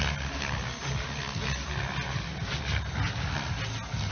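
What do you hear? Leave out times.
Two small electric OXY 3 RC helicopters in aerobatic flight: rotor swish and a thin steady high motor whine. Wind buffets the microphone as a fluctuating low rumble, the loudest part of the sound.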